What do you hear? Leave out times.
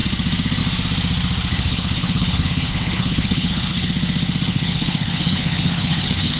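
Home-built motorcycle engine, an Ariel bottom end topped with half of a VW Beetle cylinder head, idling steadily.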